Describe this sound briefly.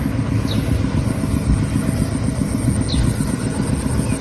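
Steady low rumble of a distant engine, slowly fading.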